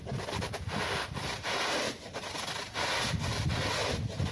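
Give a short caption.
Stiff-bristled push broom scrubbing a wet, soapy rug.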